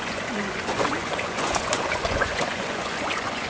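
Koi thrashing and crowding at the surface of a pond: a steady wash of moving water with many small, irregular splashes.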